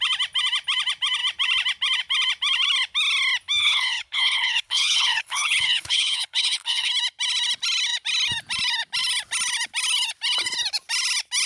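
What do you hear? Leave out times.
Young northern flicker calling nonstop from inside a woodpile.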